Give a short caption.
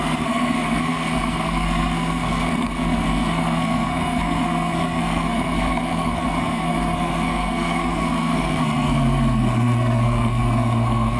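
Spec Racer Ford race car's four-cylinder engine running hard and steady.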